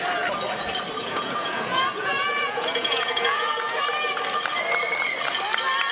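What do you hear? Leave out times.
Roadside crowd of spectators shouting and cheering encouragement to a passing racing cyclist, many voices overlapping.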